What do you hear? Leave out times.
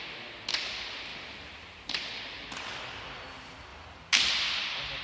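Basque hand-pelota ball smacking off the players' hands, the walls and the floor of a frontón.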